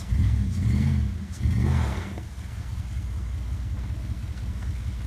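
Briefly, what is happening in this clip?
Dodge Ram 2500 pickup's engine running low and slow as the truck crawls over rocks.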